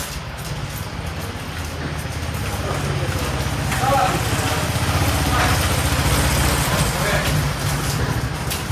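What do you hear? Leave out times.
Outdoor pedestrian-lane ambience.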